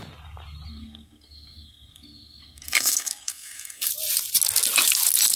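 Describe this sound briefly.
Loose shale rubble and small rock fragments crunching and scraping as they are disturbed.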